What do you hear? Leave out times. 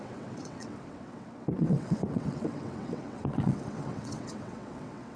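Distant aerial fireworks shells bursting, heard from about two miles away as dull booms and cracks.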